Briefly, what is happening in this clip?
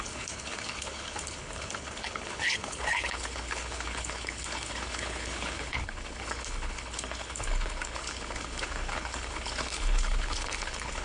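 Steady patter of rain, with scattered light clicks and knocks from vegetables and cookware being handled.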